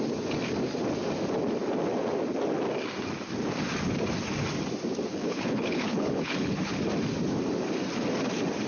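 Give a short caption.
Skis running and scraping over packed snow at speed, with the rush of wind on the microphone, as one continuous rumbling hiss.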